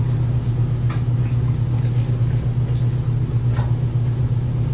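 A steady low hum, with a few faint clicks about a second in and again near four seconds.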